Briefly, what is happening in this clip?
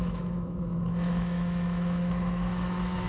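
Honda Civic race car engine heard from inside the cabin, running hard at racing speed.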